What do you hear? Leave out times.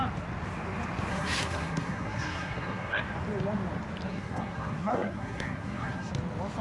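Scattered shouts and calls of players during an outdoor small-sided soccer game, over a steady low hum.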